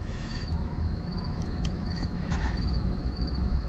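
Insects chirping in a steady, high, pulsing rhythm, with a few faint scrapes from the edge of a nail trimmer drawn along the underside of a dog's toenail.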